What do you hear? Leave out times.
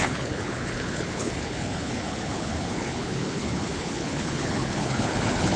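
Shallow rocky river running over stones and small rapids: a steady rush of water, with a couple of brief knocks.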